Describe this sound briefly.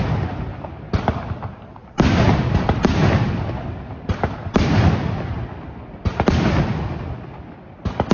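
Fireworks display.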